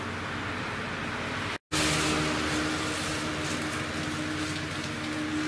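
Steady engine hum with open-air background noise. It cuts out for an instant about one and a half seconds in, then returns a little louder with a steady droning tone.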